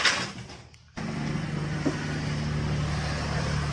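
A brief rustle or scrape, then about a second in a steady low motor hum begins abruptly and holds level.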